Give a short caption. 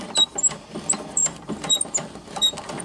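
Hand-cranked Mutoscope running its reel of photo cards: a fast patter of clicks as the cards flick past the stop, with short high squeaks repeating at a steady pace.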